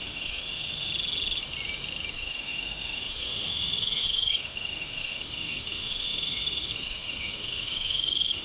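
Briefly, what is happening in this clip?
Night-time woodland animal sounds.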